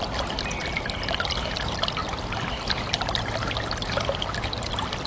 The sound of a stream flowing out of a spring near Voronino is heard. You can also hear the singing of birds and cars passing nearby.
Recorded on Zoom H2n
Центральный федеральный округ, Россия, 25 April 2021, 19:26